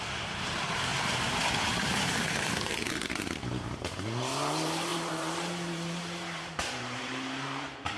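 Rally car flat out on a gravel stage, passing close by with its engine at high revs amid a rush of tyre and gravel noise. The engine note then rises and holds steady as the car pulls away, with two sharp cracks near the end.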